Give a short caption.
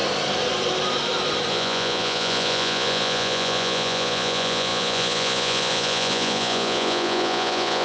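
CNC wood router with an automatic-tool-change spindle running, a steady whir like a vacuum cleaner.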